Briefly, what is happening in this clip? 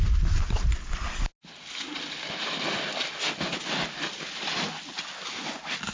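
Boots crunching and scraping in snow with rustling of clothing and climbing gear, as a climber moves on a steep snow slope.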